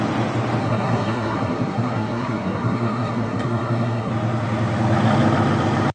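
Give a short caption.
Honda Jazz hatchback's engine idling with a steady low hum.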